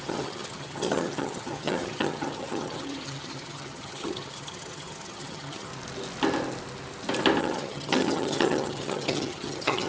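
Wooden spatula stirring and scraping thick frying onion-tomato masala in a clay pot, over a low steady sizzle. Irregular louder scraping strokes come now and then, more of them in the second half.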